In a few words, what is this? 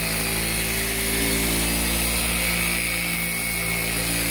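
orbital polisher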